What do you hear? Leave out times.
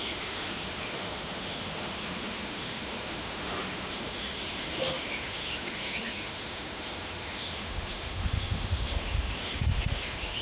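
Outdoor riverside ambience: a steady faint hiss with short, high chirps scattered throughout.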